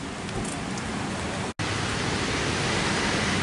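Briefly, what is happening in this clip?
Steady road traffic noise, a continuous hiss and rumble from passing vehicles.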